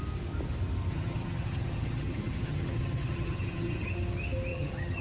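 Outdoor jungle ambience: a steady low hum under a faint high insect drone, with a few short bird chirps about four seconds in.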